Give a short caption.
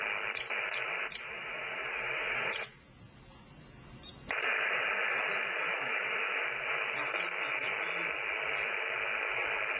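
HF receiver audio from a Barrett 2050 transceiver.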